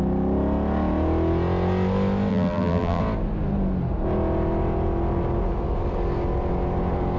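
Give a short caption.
Factory Five Type 65 Daytona coupe's Ford Coyote V8 under way on track, heard in-car. The revs ease off and hold.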